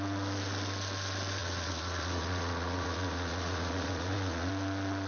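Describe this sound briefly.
Multiplex Fun Cub RC plane's electric motor and propeller, heard from a camera on board, running at a steady cruise whine.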